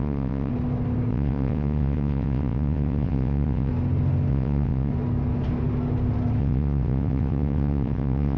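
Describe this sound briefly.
Rear-mounted diesel engine of an Alexander ALX400 double-decker bus heard from the back seats of the lower deck, running under load with its roar.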